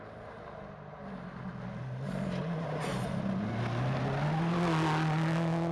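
Subaru Impreza rally car's turbocharged flat-four engine coming off the throttle into a gravel corner, its note dropping, then accelerating hard out of it with gravel and dust spraying from the tyres. Near the end the sound cuts suddenly to a steadier engine note.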